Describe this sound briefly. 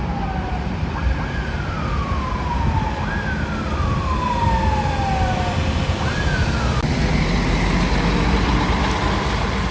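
Road traffic with intercity coaches and cars passing.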